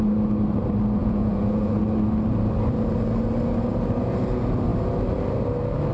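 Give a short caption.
Stock Alfa Romeo 4C's mid-mounted 1750 cc turbocharged four-cylinder engine, heard from inside the cabin while driven hard. Its pitch climbs under acceleration and drops back again and again through gear changes and braking.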